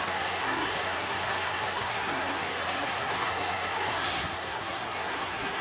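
Small narrow-gauge diesel locomotive engine running steadily at idle, with a brief hiss about four seconds in.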